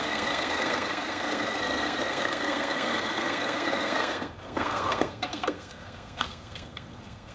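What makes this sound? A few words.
sewing machine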